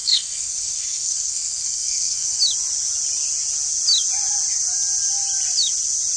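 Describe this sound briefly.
Lombok yellow white-eyes (kecial kuning) singing in rapid bursts of quick, high rising chirps, the bursts coming and going, over a steady high-pitched hiss.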